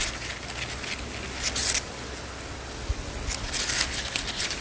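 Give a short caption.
Oleander leaves rustling in a few short bursts, over a faint low rumble.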